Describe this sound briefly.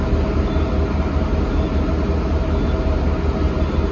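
A 2013 Eldorado National Axess transit bus heard from inside while riding: a steady engine and road drone.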